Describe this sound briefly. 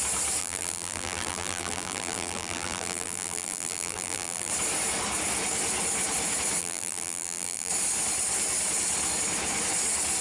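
Sawmill band saw running with a steady low mechanical drone.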